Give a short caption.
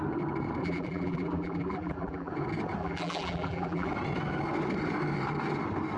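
ABC Rides tube coaster train rolling along its tubular steel track.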